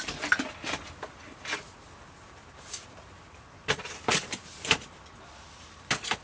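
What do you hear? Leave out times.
Scattered metal clicks, clinks and knocks of a folding camp table being opened out and its metal frame and legs handled, in a string of separate short sounds with quiet gaps between them.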